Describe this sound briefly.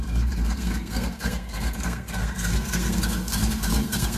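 Old Dodge pickup's carbureted engine.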